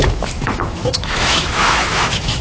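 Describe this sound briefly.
Handling noise of a paintball marker being slid out of its padded gun case and set down on a table: rubbing.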